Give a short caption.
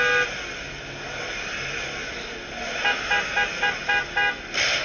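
Car horn.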